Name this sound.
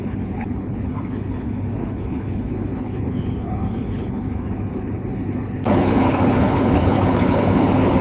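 soundtrack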